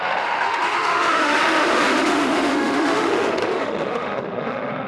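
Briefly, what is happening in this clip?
Panavia Tornados' twin RB199 turbofan engines at take-off power as the jets climb out and pass overhead.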